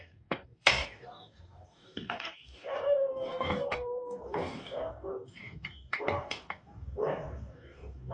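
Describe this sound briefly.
Hammer blows on steel parts of a motorcycle gearbox being assembled, driving a part onto its shaft.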